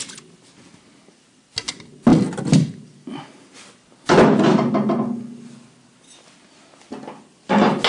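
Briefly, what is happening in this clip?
Hand tools and metal parts knocking and clanking at irregular intervals, with several loud thunks, during work on a car's rear suspension and shock absorber mounts.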